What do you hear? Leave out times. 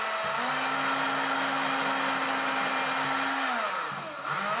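Small electric drill with a thin bit running steadily while boring thread holes through a wooden button.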